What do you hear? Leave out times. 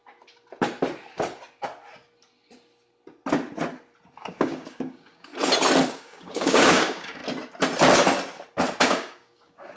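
Kitchen dishes and utensils clattering and rattling as a kitchen cabinet is emptied out.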